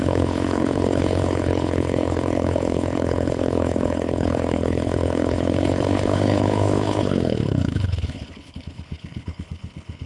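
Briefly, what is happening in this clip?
Motorcycle engine heard through a custom gatling-gun-style multi-barrel exhaust.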